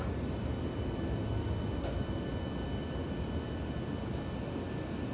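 Running noise inside a Hankyu Kyoto Line train car pulling into its terminal platform: a steady low rumble with a faint high tone and a few light clicks.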